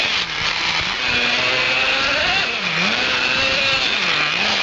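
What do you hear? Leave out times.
Traxxas T-Maxx radio-controlled monster truck's small nitro engine running, its high-pitched whine repeatedly rising and falling as the throttle is opened and closed.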